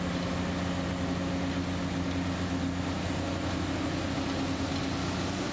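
Caterpillar 345C excavator's diesel engine running steadily under load, a constant low hum with a few steady tones, as the machine lifts its clamshell grab full of gravel.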